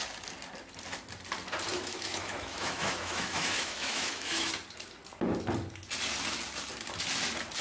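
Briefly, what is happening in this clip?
A cardboard box opened by hand and a pop filter pulled out of it in a plastic bag: irregular rustling and crinkling of cardboard and plastic wrap.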